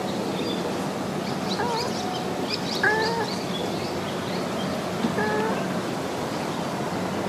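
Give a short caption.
A stray cat making short, soft 'an-an' calls in a sultry voice rather than loud meows.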